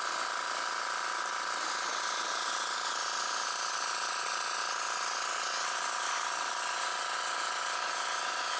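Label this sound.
airbrush compressor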